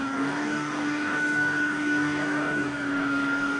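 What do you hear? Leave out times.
Riccar R10S SupraLite upright vacuum cleaner running over carpet with a steady whine.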